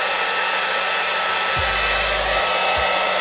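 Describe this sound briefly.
Handheld blow dryer running steadily, its nozzle blowing into a cut plastic bottle: an even rush of air with a steady whine over it.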